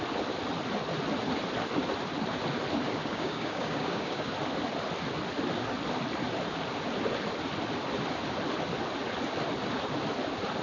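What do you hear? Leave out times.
Fast-flowing mountain stream rushing over rocks, a loud, steady water noise.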